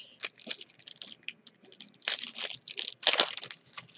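Upper Deck hockey card pack wrapper crinkling and tearing as a pack is ripped open by hand, in quick uneven rustles with two louder bursts past the halfway mark.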